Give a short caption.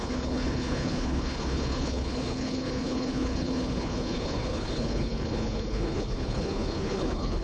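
Volvo B7TL double-decker bus on the move, heard from the upper deck: a steady drone of engine and road noise with a low hum.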